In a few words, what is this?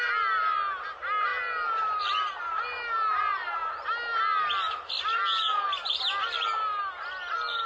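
bird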